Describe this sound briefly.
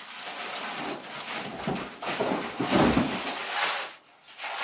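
Clear plastic packaging bags rustling and crinkling as a vacuum cleaner and its parts are unwrapped and pulled from a cardboard box, with occasional knocks as parts are handled and set down.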